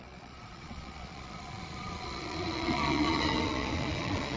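SBB electric passenger train approaching and passing close by, growing louder to a peak about three seconds in. Its electric whine drops slightly in pitch as it goes by, over the rumble of wheels on rail.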